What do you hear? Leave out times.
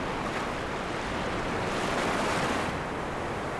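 Sea waves washing onto the shore: a steady surf wash.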